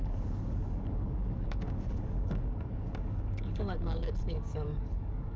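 Steady low rumble of car road noise heard inside the cabin while driving. A voice starts up about three and a half seconds in.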